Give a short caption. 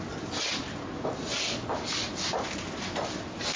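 Footsteps on a hard office floor.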